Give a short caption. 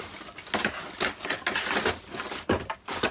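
Clear plastic packaging crinkling and rustling as it is handled, with several sharp clicks and knocks scattered through it.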